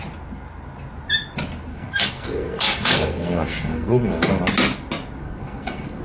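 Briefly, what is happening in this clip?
Irregular clicks, taps and knocks of hard plastic and metal as a clamp is set against the table-saw blade and the miter gauge is shifted on the saw table.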